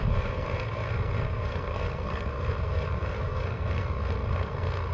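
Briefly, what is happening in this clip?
A 6 CFM Robinair vacuum pump running steadily with a constant mechanical hum. It is evacuating an air conditioner's refrigerant line set early in the pull-down, while the vacuum is still far from the 500-micron target.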